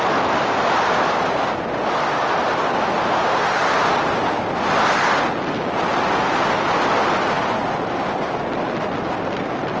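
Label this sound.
wind noise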